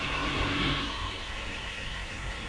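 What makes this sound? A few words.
hum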